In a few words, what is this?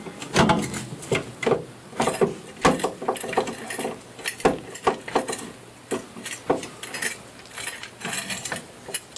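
hand tools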